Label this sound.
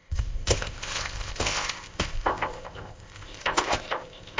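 tractor engine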